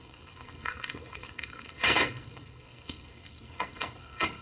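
Glass and tableware clinking on a table: one sharp double clink about two seconds in, then a few lighter clicks.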